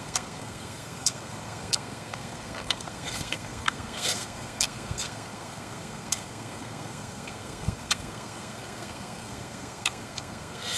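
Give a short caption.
Mouth noises of a person eating grilled fish by hand.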